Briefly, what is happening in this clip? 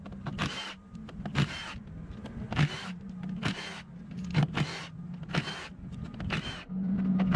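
Cordless impact wrench undoing the axle hub bolts on a forklift drive axle.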